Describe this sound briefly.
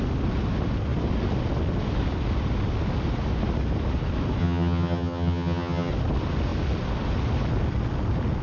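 Steady wind rush and road noise from a car driving along, with wind buffeting the microphone.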